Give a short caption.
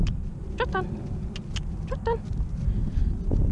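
A pony moving on a lunge circle on grass, its hoofbeats on the turf heard as scattered soft thuds, under loud low rumbling noise from the handler's head-mounted camera.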